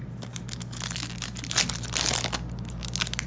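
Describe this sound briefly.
Yu-Gi-Oh! booster pack wrapper being torn open and crinkled by hand.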